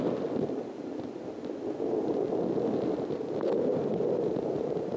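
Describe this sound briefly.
Rough, steady rumbling noise from wind and movement on a camera microphone carried along on a run, with a few sharp knocks.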